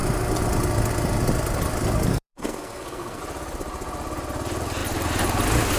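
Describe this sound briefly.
Motorcycle engine running as the bike rides a rough, muddy trail, its revs rising and falling.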